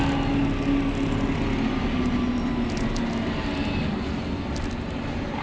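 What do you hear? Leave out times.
City bus engine heard from inside the cabin, a droning hum whose pitch rises and falls as the bus pulls away and changes speed.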